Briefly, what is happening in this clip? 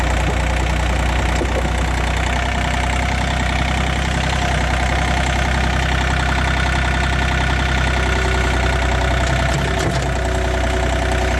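Compact tractor engine running steadily under load while its front-loader bucket pushes snow, heard from the operator's seat.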